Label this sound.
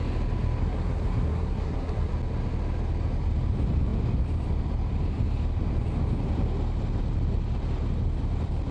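motorcycle engine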